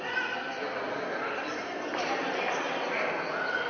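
Indistinct voices of people talking in a hall, a steady mix of speech with no single clear speaker.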